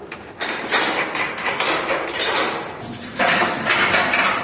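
Dense mechanical clattering and rattling from hands-on work on a wooden bell wheel being fitted in its metal bell frame, a quick run of clicks and knocks.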